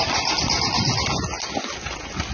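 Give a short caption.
Hooves of a herd of Brahman-type cattle shuffling and knocking on dry dirt and grass as they walk past, in many uneven steps.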